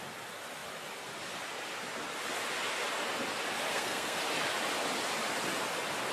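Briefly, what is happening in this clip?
Ocean surf washing onto a beach, with some wind on the microphone.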